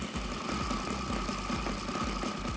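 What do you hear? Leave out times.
Saito FA120 R3 three-cylinder four-stroke glow radial model engine running steadily on a test bench, with its propeller turning.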